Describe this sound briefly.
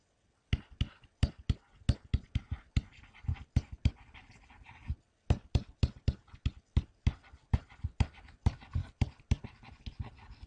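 A stylus tapping and scratching on a writing surface during handwriting.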